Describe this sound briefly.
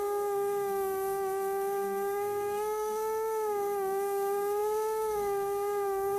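DRQ250 Mini-D FPV quadcopter's motors and propellers buzzing at a steady pitch in flight, heard from on board with slight rises and dips as the throttle changes.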